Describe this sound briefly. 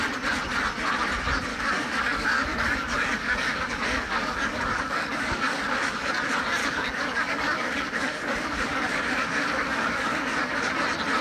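A large flock of domestic ducks quacking continuously in a dense, overlapping chorus.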